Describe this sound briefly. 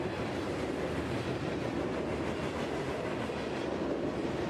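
BNSF freight train approaching.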